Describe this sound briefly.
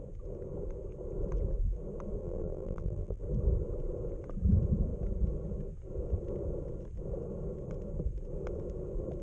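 Muffled underwater rumble of water moving against a submerged camera, in irregular surges and low thumps, with scattered sharp clicks.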